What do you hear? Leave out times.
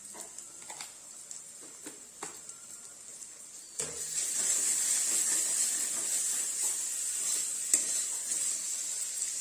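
A steel spatula scrapes and clinks against an iron kadai while fish in mustard paste fries.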